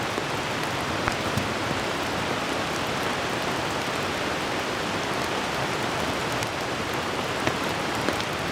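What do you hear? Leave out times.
Steady rain falling, an even hiss.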